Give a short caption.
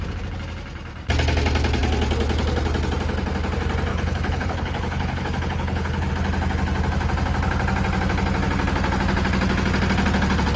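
Small diesel engine of an Escort Steeltrac 15 mini tractor running steadily just after being started.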